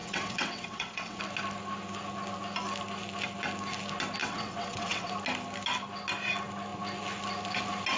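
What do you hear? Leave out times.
A spatula scraping and tapping quickly on a dosa griddle as egg is scrambled, with many sharp clicks.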